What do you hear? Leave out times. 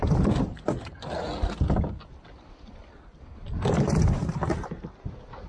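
Catfish flopping and being dropped on the metal floor of a boat.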